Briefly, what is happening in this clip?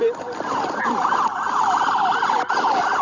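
Police siren in a fast yelp.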